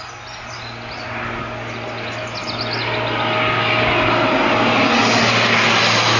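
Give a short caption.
Low-flying single-engine propeller plane passing overhead.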